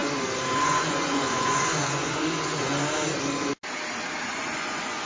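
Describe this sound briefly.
Shark Ultralight Pet Pro corded stick vacuum running on carpet: a steady motor whine with a faint held tone.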